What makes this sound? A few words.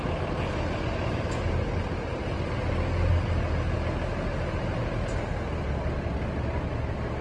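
diesel railcar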